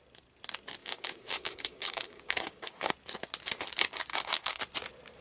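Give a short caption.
A trading card booster pack wrapper handled and torn open, in sharp crackles.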